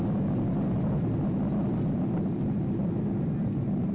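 Loud, steady cabin noise of a Boeing 777-300ER on its landing roll just after touchdown: engine noise and runway rumble heard from inside the cabin as the airliner slows with its spoilers raised.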